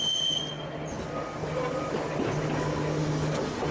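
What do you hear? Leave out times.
Manx Electric Railway tramcar's wheels squealing on a curve.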